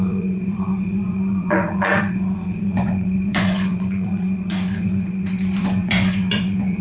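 A spoon stirring in a kadhai of thickened milk, knocking and scraping against the pan about seven times, the loudest clink about one and a half seconds in, over a steady low hum.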